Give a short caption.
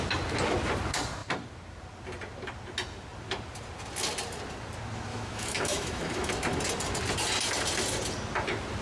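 Irregular clicks, knocks and scrapes of air-brake hoses and fittings being handled and worked into place on a semi truck's metal deck plate, over a low steady hum.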